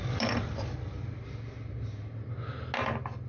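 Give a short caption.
Small pieces of pine set down onto a chipboard workbench.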